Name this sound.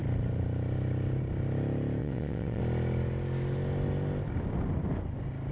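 motorcycle engine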